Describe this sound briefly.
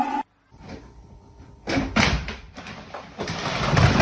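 A brief cat meow.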